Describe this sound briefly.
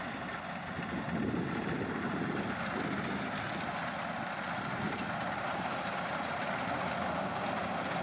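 Kubota DC-105X crawler rice combine harvester running steadily as it cuts and threshes rice, its diesel engine and machinery turning over together.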